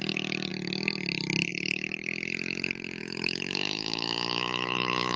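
Small single-cylinder motorcycle engine revving under load while its rear wheel spins in loose sand; the pitch climbs a little about two-thirds of the way in.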